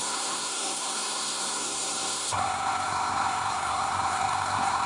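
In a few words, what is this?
sanding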